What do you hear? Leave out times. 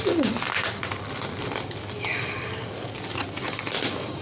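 Plastic bubble wrap and a cardboard shipping box crinkling and rustling as a parcel is unpacked by hand, in many irregular crackles.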